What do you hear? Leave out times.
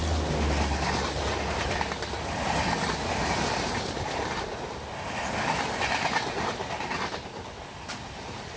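A WDG-series diesel locomotive hauling a double-decker express approaches and passes.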